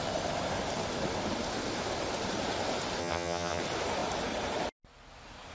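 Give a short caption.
Gauge one live-steam model train running on garden track, the wheels and coaches making a steady rolling noise that grows louder as the train passes close.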